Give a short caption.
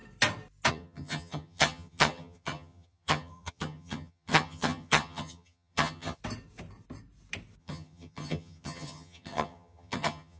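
Glass bottles, drink cans and clear plastic bins being set down one after another on a fridge's glass shelves.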